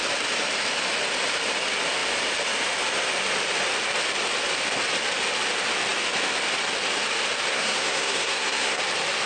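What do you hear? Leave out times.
Cone fountain fireworks spraying sparks with a loud, steady hiss.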